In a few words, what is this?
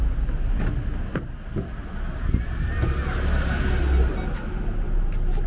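car engine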